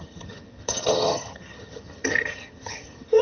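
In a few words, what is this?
baby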